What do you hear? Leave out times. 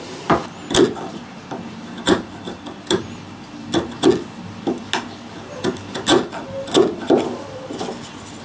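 Hand brace with an auger bit boring into wood.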